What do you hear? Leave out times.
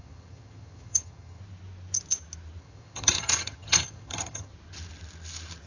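Old silver coins, among them 90% silver Washington quarters, clinking as they are set down on a wooden table and against the other coins.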